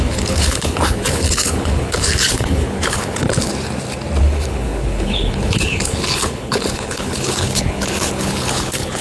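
Gift-wrapping paper crinkling and tearing as a small wrapped present is pulled open by hand, in irregular crackles with a louder snap about three seconds in.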